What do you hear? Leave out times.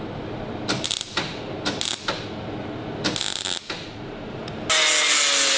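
MIG welder laying a row of short tack welds on a thin sheet-steel door patch.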